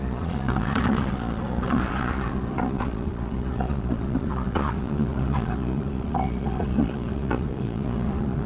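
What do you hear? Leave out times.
Scattered light metal clicks and knocks from an automatic transmission's valve body being handled and offered up against the gearbox casing.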